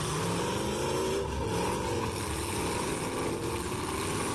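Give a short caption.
Several demolition derby cars' engines revving up and falling back over and over, their pitches overlapping, as the cars push and ram one another.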